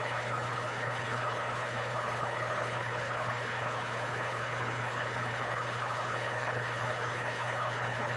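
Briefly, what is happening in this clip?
Metal lathe running steadily with the spindle turning a threaded workpiece: a constant motor and gearing hum.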